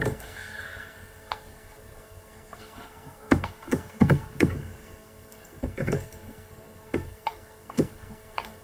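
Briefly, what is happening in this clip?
Computer keyboard keys and mouse buttons clicking and thumping at irregular intervals, a dozen or so strokes.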